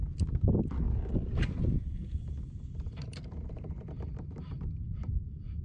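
Low wind rumble on the microphone with scattered knocks and clicks of gear handling on a kayak. From about four seconds in, a light, regular ticking.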